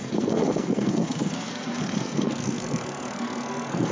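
Bicycle being ridden along a paved street: rumbling rattle of tyres and frame with wind noise, loudest in the first second and then quieter.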